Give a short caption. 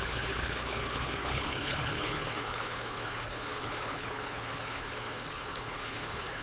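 Diesel farm tractor engine running steadily.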